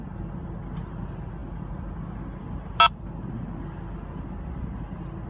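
Escort Passport Max radar detector giving a single short beep about two and a half seconds in, a reminder tone while it holds a K-band alert near 24.17 GHz, over a steady low rumble of traffic.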